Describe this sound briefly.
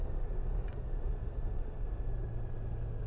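Touring motorcycle riding at low speed, a steady engine hum under a heavy low rumble of wind on the microphone.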